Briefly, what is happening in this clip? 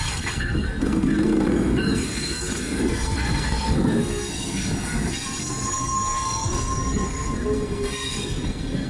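Wheels of a VIA Rail Renaissance passenger train squealing as the coaches roll slowly past, several high steady tones over a low rumble, with clicks and clatter from the wheels on the track.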